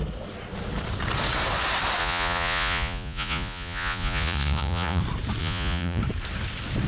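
Skis scraping over chopped-up, lumpy snow on a fast descent, with wind buffeting the microphone. The scraping rush is strongest for about two seconds near the start, and a few sharp clacks come around the middle.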